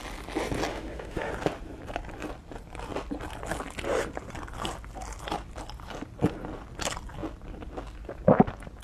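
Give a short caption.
Close-miked biting and chewing of a crusty fried food soaked in milk.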